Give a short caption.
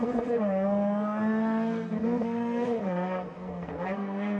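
Suzuki Swift rally cars' four-cylinder engines revving hard through a hairpin, one car after another, the pitch repeatedly climbing and dropping with gear changes and lifts, with tyre squeal.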